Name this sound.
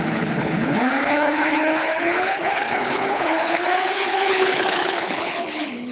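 motorcycle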